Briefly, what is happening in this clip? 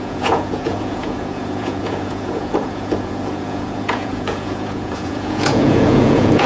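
Scattered light plastic clicks and taps as a push-fit 12-volt accessory power socket and its retaining ring are handled and fitted into a motorcycle's plastic fairing panel.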